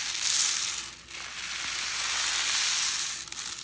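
Homemade rain stick (a paper towel roll holding half a cup of rice and a coiled aluminum foil insert) tipped over so the rice trickles down through the coil with a steady hiss. It is tipped twice: a short pour, then a longer one starting about a second in.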